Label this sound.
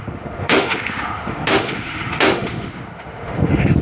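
gunshot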